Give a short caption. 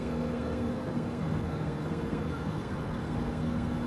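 Continuous din of a non-woven fabric production line, machinery running steadily with several humming tones that swell and fade.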